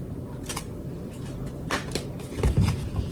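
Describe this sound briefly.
Printed wrapper of a MOW ice cream cup being torn open and peeled off by hand: quiet, irregular crinkling and tearing crackles.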